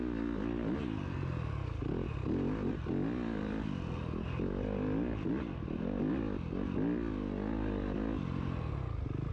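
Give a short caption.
Dirt bike engine being ridden.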